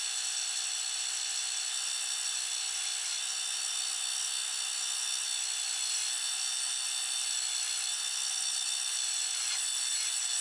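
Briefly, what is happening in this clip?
Myford Super 7 lathe turning while a number 24 drill bit fed from the tailstock cuts into the spindle. The audio is sped up for a time lapse, so it comes through as a steady, high-pitched whir with no low end.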